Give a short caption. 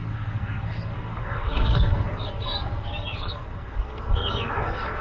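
Small birds chirping.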